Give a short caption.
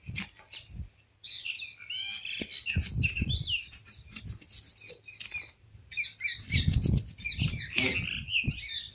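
Small knife paring the rind off a whole watermelon: a series of short, sharp slicing and scraping strokes, now and then a soft thud as the fruit or rind is handled.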